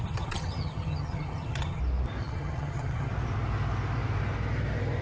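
A few sharp clicks of the smokehouse cabinet's door latches, then a steady mechanical whir from the open cabinet, its circulation fan running.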